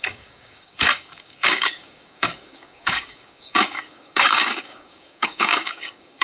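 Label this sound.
hand saw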